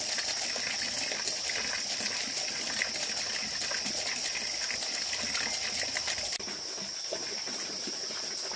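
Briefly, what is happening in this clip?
A steady, high-pitched chorus of night insects, such as crickets, over a light background hiss.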